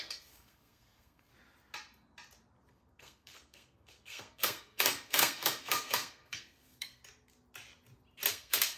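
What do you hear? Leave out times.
Cordless impact driver hammering with a 12 mm socket as it tightens exhaust flange nuts.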